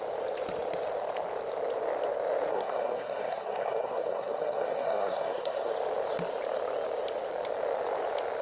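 A breeding chorus of many frogs calling at once, a dense, steady, low croaking from the spawning pond. There is one sharp click about six seconds in.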